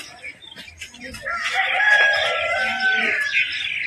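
A rooster crows once, a single long call of about two and a half seconds starting about one and a half seconds in, with small birds chirping around it.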